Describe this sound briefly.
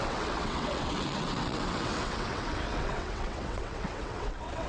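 Sea surf washing against a rocky shore, with wind buffeting the microphone in a steady, uneven low rumble.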